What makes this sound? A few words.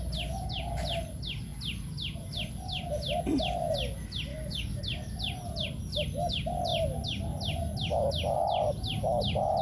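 dove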